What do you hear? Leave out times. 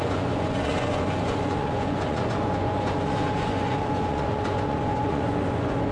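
Ride-on roller compactor running as it drives over a gravel road base. Its engine drones steadily with a constant whine.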